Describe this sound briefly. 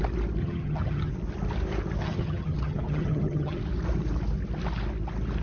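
Water rushing and splashing along the hull of a Hunter 356 sailboat under way, with wind buffeting the microphone. A steady low drone runs underneath.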